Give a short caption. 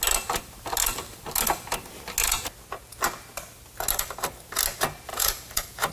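Hand ratchet clicking in quick runs of strokes as a T50 Torx bit tightens the door pin bolts on the hinges.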